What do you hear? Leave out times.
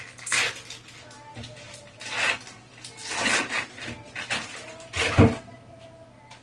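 Foil wrappers of cream cheese blocks crinkling and crackling as they are peeled off.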